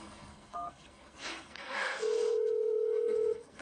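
A phone keypad beeps once as a number is dialed, then a steady telephone ringing tone on the line sounds for about a second and a half.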